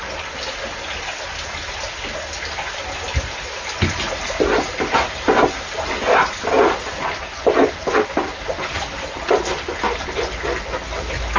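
Water running from a kitchen tap, a steady hiss. About three and a half seconds in it is broken by many short, irregular sounds.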